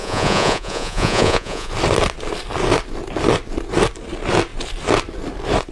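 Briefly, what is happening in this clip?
Close-miked chewing and crunching of soft freezer frost ice, a dense run of fine crackles.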